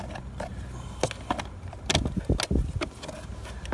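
Plastic cabin air filter cover being fitted back onto its housing behind a 2009 Toyota Camry's glove box: a series of short plastic clicks and knocks, most of them about two to three seconds in.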